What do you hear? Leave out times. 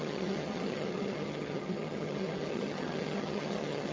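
Steady cabin noise inside an Airbus A319 as it taxis: the engines run at idle with a constant low hum under a steady air hiss.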